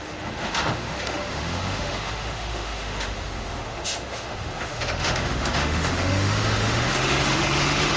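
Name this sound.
excavator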